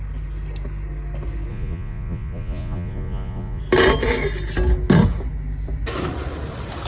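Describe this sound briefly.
Cooking sounds from a pot of meat ragù on the stove: tomato sauce poured in, the sauce stirred and bubbling, and milk added.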